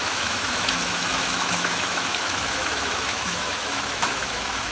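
Hot oil sizzling and crackling steadily in a commercial deep fryer as a batch of fries cooks in two wire baskets, with a sharper pop about four seconds in.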